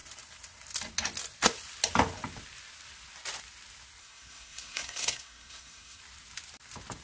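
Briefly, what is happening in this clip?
Egg and bread cooking on low heat in a nonstick frying pan with a faint steady sizzle.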